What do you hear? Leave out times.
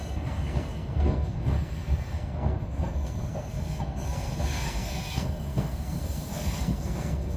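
A train running along the track: a steady low rumble with its wheels squealing on the rails.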